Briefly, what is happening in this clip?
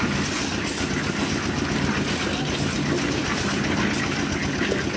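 Hopper-fed concrete mixer running steadily, its motor humming and its drum turning with a continuous rattling clatter.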